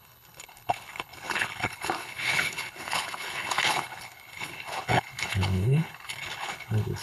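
The plastic trimmer head and opened casing of a Ryobi 18V cordless string trimmer being twisted by hand, giving a run of irregular crinkling clicks and crackles. This is an attempt to unwind trimmer-eaten wire from the head at the motor shaft, and the wire stays stuck.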